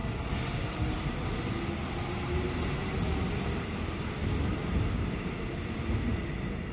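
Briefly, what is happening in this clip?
A Seoul Subway Line 4 electric train pulling out of the station.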